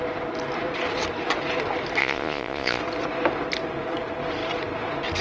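A person chewing a mouthful of food, with small scattered mouth clicks, over a steady background hum.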